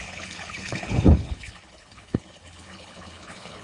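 Water running steadily, as from a pipe into a small pond, dropping to a fainter trickle about one and a half seconds in. A loud low thump comes just over a second in, and a sharp click about halfway through.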